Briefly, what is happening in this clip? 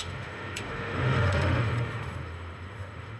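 Metal hand tools clicking and clinking as they are handled and set down on a wooden bench during the taking apart of a car starter motor.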